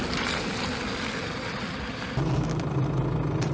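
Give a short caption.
Pickup truck running on a muddy track, a steady rushing drive noise.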